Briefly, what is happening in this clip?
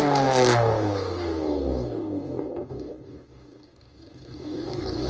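Straight-piped, catless 2015 Ford Taurus Limited exhaust with a pops-and-bangs tune.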